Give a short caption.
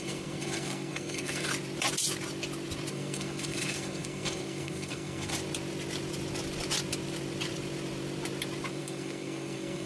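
Scattered short clicks, taps and scrapes of a triggerfish being skinned and cleaned by hand and knife on a wooden chopping block.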